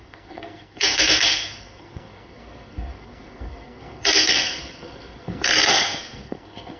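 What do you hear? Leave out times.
The adjustment parts of an EVOLAND magnetic foldable exercise bike being worked by hand.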